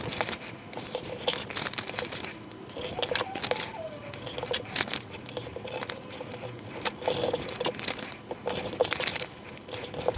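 Sheets of printer paper being handled and folded in half on a wooden desk: intermittent crinkling and rustling, with light taps and scrapes as the folds are pressed down by hand.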